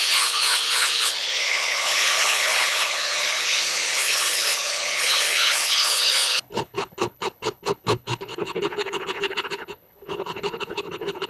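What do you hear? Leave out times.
Angle grinder with a sanding disc running against a wooden knife handle.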